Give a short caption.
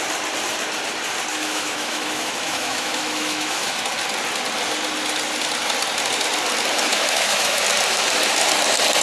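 Model train running on the track: a dense, rapid clatter of wheels over the rail joints.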